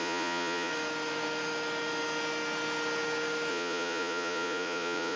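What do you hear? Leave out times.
Woodworking planer running at full speed with a steady motor whine.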